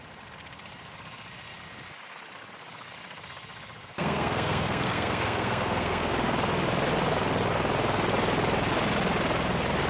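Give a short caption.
Military rotorcraft hovering low overhead: loud rotor and downwash noise with a pulsing low rotor beat.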